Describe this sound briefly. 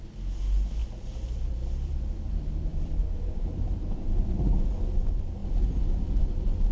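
Car engine and road rumble heard from inside the cabin while driving.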